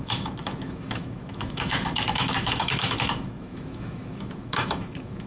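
Typing on a computer keyboard: a few scattered keystrokes, then a quick run of keystrokes lasting about a second and a half, and a couple more near the end.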